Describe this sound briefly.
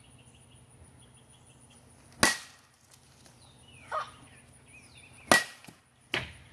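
A baseball bat smacking a pitched Coke bottle.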